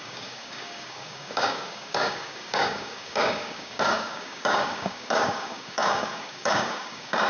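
A steady run of about eleven sharp knocks, starting about one and a half seconds in, roughly three every two seconds, each ringing out briefly before the next.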